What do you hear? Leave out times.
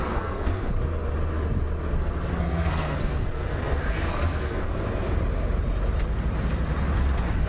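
Honda Gold Wing GL1500 motorcycle riding along at road speed: a steady, heavy low drone of its flat-six engine mixed with rushing wind noise on the microphone.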